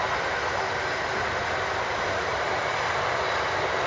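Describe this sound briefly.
Double-stacked container wagons of a long freight train rolling past: a steady rumble and rattle of steel wheels on the rail.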